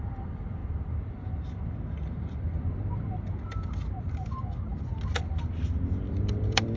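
Small plastic clicks and ticks as a VW Golf MK5 mirror adjustment switch is pressed and snapped into the door's window-switch panel, with two sharp clicks near five and a half and six and a half seconds in. A steady low rumble lies underneath.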